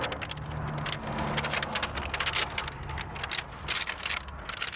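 Stiff masking paper crinkling and rustling as it is pressed and tucked by hand around a wheel's centre cap, with a low steady hum underneath for a couple of seconds in the middle.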